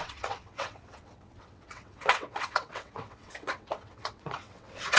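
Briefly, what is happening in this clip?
Thin plastic blister tray crackling and clicking as small figure accessories are pried out of it, in several bursts of sharp crinkles.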